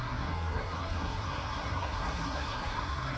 Paseo de la Reforma - Eje 1 Poniente Bucareli, Juárez, 06600 Ciudad de México, CDMX, Mexiko - Paseo de La Reforma Nte
Quite normal city traffic
22 April 2016